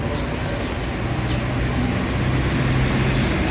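City street traffic: a steady low engine hum that grows louder toward the end as a vehicle approaches, with a few short, falling bird chirps.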